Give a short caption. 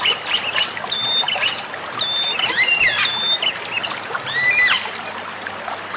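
Several songbirds calling.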